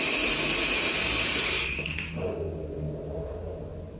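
A long draw on a box-mod vape: a steady hiss of air and vapour pulled through the atomizer, cutting off about two seconds in, then a softer, lower hiss.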